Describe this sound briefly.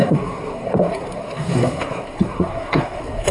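Wine glasses and plates set down on a table.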